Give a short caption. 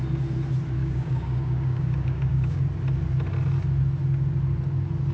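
A low, steady droning hum with a fluttering rumble beneath it.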